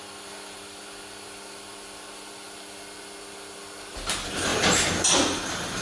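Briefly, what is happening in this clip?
Steady low hum inside a KONE hydraulic elevator car.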